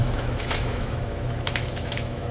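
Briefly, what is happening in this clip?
Flour being poured from a cup into a stainless steel mixer bowl, with scattered soft clicks and rustles over a steady low hum.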